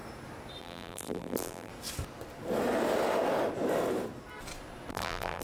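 Small magnetic balls clicking and clacking as they are snapped together, with sharp clicks near the start, about one and a half seconds in, and in a quick cluster near the end. About three seconds in, a grainy rushing noise lasts about a second and a half.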